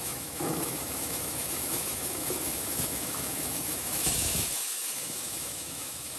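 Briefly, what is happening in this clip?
Tractor-driven maize sheller running steadily, with shelled corn kernels pouring and rattling into a steel basin as a dense, even rattle and hiss.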